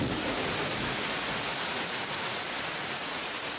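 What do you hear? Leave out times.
Heavy rain falling steadily.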